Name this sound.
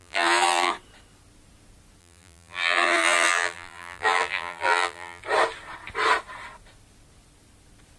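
breathing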